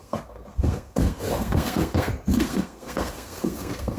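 Cardboard gift box being opened and handled: irregular soft knocks and rustles of the lid and inner packaging.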